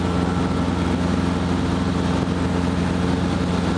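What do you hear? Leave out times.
Cabin noise of a Robinson R22 helicopter in cruise: a steady, even drone from its piston engine and two-blade rotor, heard from inside the cabin.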